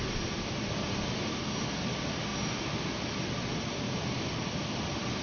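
Boeing C-17 Globemaster III's four turbofan jet engines running steadily: a constant rushing noise with a faint high-pitched whine.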